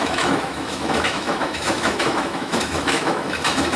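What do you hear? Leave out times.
Beko WTK104121W washing machine drum tumbling the wash load, an uneven run of swishes and thumps.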